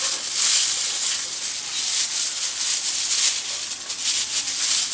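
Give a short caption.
Rural outdoor ambience.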